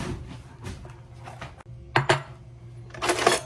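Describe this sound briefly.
Ceramic bowl and cutlery clinking and knocking on a tiled countertop.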